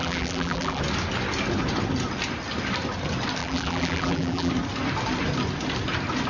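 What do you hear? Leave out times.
Overhead line-shaft drive running, its pulleys and old flat leather belts turning with a loud, dense clatter of clicks and knocks.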